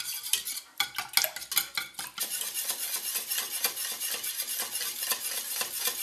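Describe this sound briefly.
Wire balloon whisk beating eggs into lemon juice and sugar in a stainless steel saucepan, its wires rapidly clinking and scraping against the pan.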